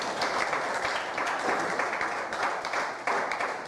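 Small audience applauding, with dense, irregular hand clapping.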